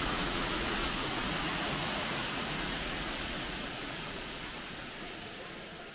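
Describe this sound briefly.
Water rushing over a stone weir and a small waterfall on a brook.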